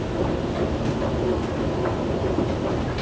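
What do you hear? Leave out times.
Escalator running, a steady mechanical rumble from the moving steps and drive.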